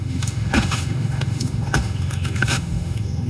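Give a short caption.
Machete chopping into the husk of a young green coconut.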